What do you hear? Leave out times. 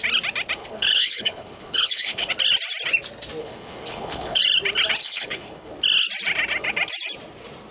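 Baby lineolated parakeet begging.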